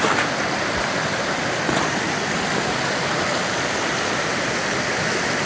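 A river rushing steadily over a rocky bed, with a few faint clicks about a half and two seconds in.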